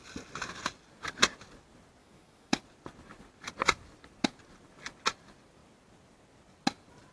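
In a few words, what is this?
rustling leaves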